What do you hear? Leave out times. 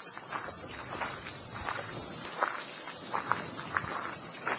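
A loud, steady, high-pitched chorus of summer insects.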